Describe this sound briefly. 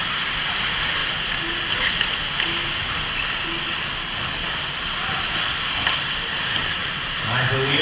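1/8-scale electric RC buggies racing on a dirt track: a steady high whine of motors and tyre noise in a reverberant hall.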